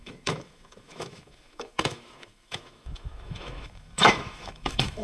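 BMX bike knocking against a wooden grind box: a few light clicks, then one loud, sharp impact about four seconds in, followed by two quicker knocks, on a trick that comes off a bit sketchy.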